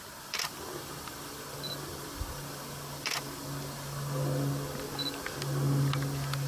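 Camera shutter, most likely a single-lens reflex, firing three times a few seconds apart, each a quick double click, with a low steady hum underneath.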